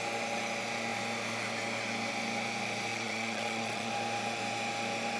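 JCB JS81 tracked excavator's diesel engine running steadily, with a steady high whine over it.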